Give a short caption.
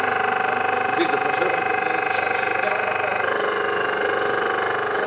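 Keiser KT17999 crack-injection pump running steadily under load while it forces chemical through the hose and gun into a packer in a concrete floor crack.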